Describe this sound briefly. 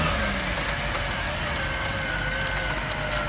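Off-road 4x4 engines idling steadily.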